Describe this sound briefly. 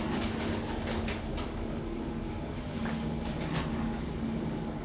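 KONE MonoSpace traction lift car travelling down between floors, giving a steady low hum with a faint high-pitched whine and a scattering of light clicks.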